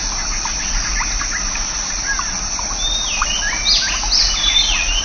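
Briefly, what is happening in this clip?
Rainforest ambience: a steady wash of running water under a constant high-pitched insect drone.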